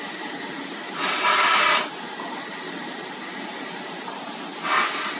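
Two short rushes of breath, each about half a second long and without any pitch, about three seconds apart, over a faint steady room hiss.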